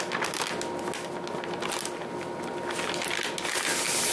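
Blue plastic bag crinkling and rustling as a replacement laptop LCD panel is slid out of it: scattered small crackles, then a longer, denser rustle a little before the end.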